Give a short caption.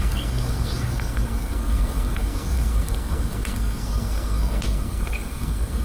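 Scattered light clicks and rustles of chopped fresh herbs being scooped by hand into a plastic bowl, over a steady low rumble.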